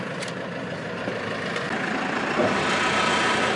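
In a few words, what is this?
tractor engine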